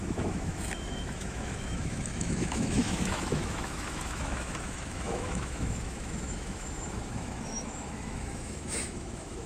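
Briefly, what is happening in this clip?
Outdoor background noise: a steady low rumble under an even hiss.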